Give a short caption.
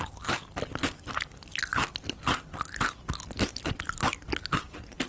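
Close-miked chewing of kohakutou crystal candy: the crisp sugar crust crackles and crunches between the teeth in many small, irregular crunches, with wet chewing of the jelly inside.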